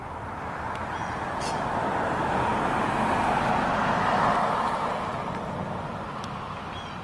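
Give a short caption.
A road vehicle passing by.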